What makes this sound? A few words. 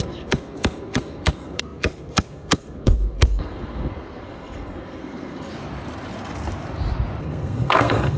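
hammer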